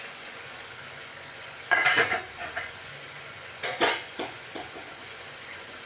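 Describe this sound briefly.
Chole batani curry simmering in a steel pot with a steady low hiss.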